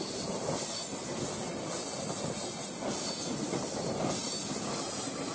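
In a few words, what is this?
train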